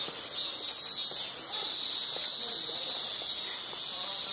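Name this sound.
cricket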